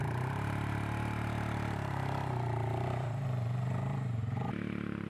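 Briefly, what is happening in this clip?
ATV engine running under load while towing a round hay bale on a chain. The engine note repeatedly dips and climbs again as the throttle is eased off and opened.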